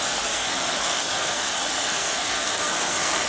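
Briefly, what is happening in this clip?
Spicy marinated pork sizzling steadily in a frying pan over a portable gas burner.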